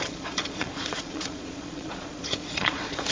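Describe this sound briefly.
Paper pages being leafed through and handled close to a microphone: a string of short, irregular rustles and clicks over a steady hum.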